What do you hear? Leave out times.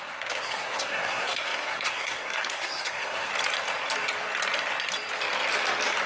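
Motor-driven 3D-printed plastic marble machine running: plastic gears turning and steel ball bearings rolling and knocking along plastic tracks and lifts. The result is a dense, steady clatter of small clicks.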